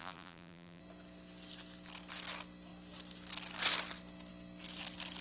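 Thin Bible pages being turned, a few soft paper rustles with the strongest nearly three and a half seconds in, over a faint steady low hum.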